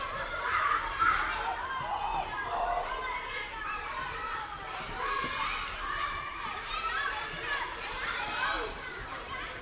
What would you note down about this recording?
soundmap: cologne/ nrw, schulhof grundschule zwirnerstr, morgens in der schulpause, project: social ambiences/ listen to the people - in & outdoor nearfield recordings